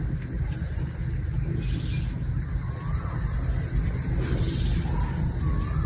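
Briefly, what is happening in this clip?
Outdoor ambience: a steady high-pitched insect drone throughout.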